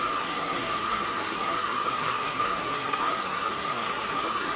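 Steady hiss and whir with a constant high-pitched whine from a parked Montréal Métro MR-63-based vacuum maintenance train standing at the platform with its onboard equipment running.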